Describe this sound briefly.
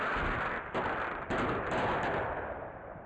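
Fireworks going off: long runs of loud, rapid crackling and popping, broken by a few short lulls.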